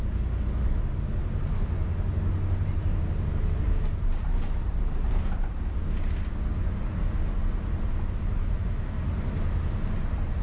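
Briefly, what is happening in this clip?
Steady low drone of a city bus's engine and road noise, heard from inside the passenger cabin, with a few short clicks or rattles along the way.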